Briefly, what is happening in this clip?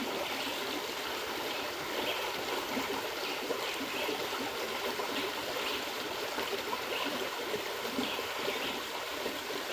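Shallow rocky river flowing steadily, with faint small splashes and swishes of rice being washed by hand in a pot of water.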